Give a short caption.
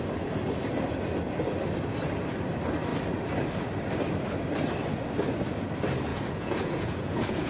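Herzog gondola cars of a freight train rolling past, steel wheels clicking over the rail joints in a steady clatter.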